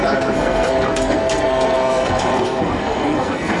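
Randen streetcar-style electric tram running along the track: steady motor whine over a running rumble, with a few clicks from the wheels over rail joints.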